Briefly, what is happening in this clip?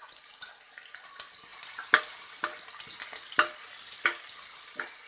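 Sliced onions, ginger and whole spices sizzling in hot oil in an aluminium pressure cooker, with a metal spoon clinking and scraping against the pot as they are stirred.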